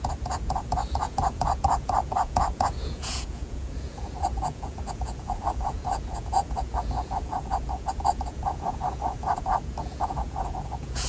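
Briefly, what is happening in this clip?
Graphite pencil scratching on drawing paper in long runs of quick, repeated short strokes as eyelashes are drawn and shaded.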